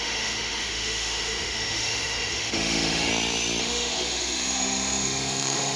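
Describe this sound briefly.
Cessna Caravan's Pratt & Whitney PT6A turboprop running as the plane taxis past, a high steady turbine whine over a buzzing propeller drone.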